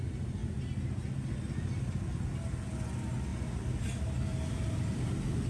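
Steady low rumble of road traffic going past.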